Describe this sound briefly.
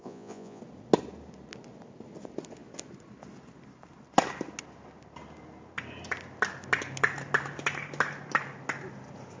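Tennis being played.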